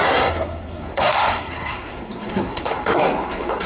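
Kitchen clatter: a stainless steel mixing bowl and utensils clanking on a countertop, four sharp strikes, each with a short ringing decay.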